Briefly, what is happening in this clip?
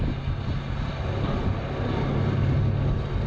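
Kenworth 953 truck's diesel engine pulling a drilling rig under load, a steady low drone.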